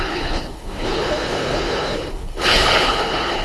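A woman's slow, audible breathing, about three long breaths each around a second and a half, with short pauses between them.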